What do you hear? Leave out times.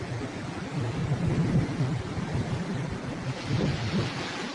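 Hurricane wind and driving rain blowing hard, a steady noisy rush with rumbling gusts.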